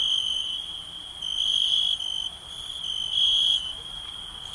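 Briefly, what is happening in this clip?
Night insects.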